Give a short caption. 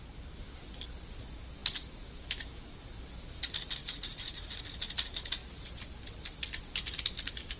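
Computer keyboard being typed on: a few single keystrokes.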